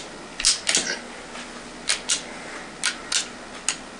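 Sharp metallic clicks from a Colt SAA Peacemaker CO2 revolver being handled while it is loaded. One loud click comes about half a second in, then lighter clicks, mostly in pairs, about once a second.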